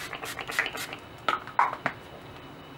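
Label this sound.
spray bottle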